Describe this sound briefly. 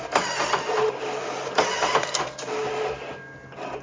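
Primera IP60 inkjet photo printer starting up and printing a test print: motors whirring with repeated clicks.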